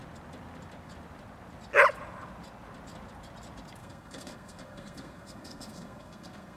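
A dog gives one short, loud bark about one and a half seconds in, over a steady low background.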